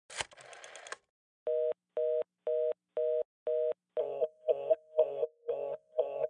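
A rotary telephone dial whirs back with faint clicks, then the receiver plays a busy signal: short two-tone beeps repeating about twice a second.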